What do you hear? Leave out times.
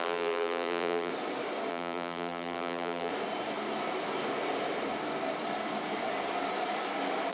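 Vacuum cleaner motor running steadily: an even rush of air with a constant hum.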